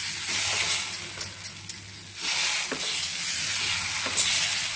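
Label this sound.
sizzling batter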